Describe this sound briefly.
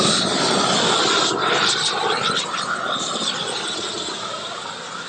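Propane roofing torch burning with a loud, steady jet noise as it heats the underside of a modified-bitumen torch-down roll being unrolled.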